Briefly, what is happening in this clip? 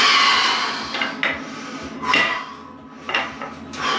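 Hard, forced breaths of a man pressing through reps on a plate-loaded lever bench-press machine.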